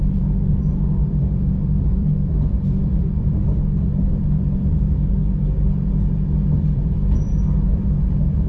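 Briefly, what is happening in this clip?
Steady low hum and rumble inside a Tejas Express coach as the train rolls slowly out of a station, with a few light clicks.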